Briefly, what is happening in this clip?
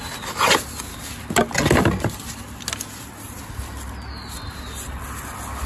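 Hands opening a small cardboard box and taking out a paper-wrapped security camera. Scattered cardboard taps, clicks and scrapes, with a few short bursts of rustling paper and packaging.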